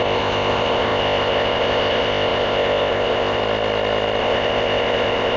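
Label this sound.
air compressor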